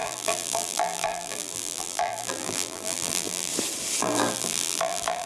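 Rice frying in oil in a frying pan, sizzling steadily, while a wooden spatula scrapes and presses through it in repeated irregular strokes to break up the clumps of rice.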